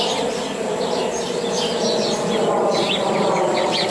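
Outdoor background noise with scattered short, high chirps of small birds.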